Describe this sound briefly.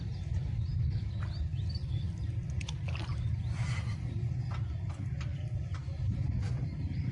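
Open-air rural ambience: scattered short bird calls and chirps over a steady low rumble, with a few faint clicks.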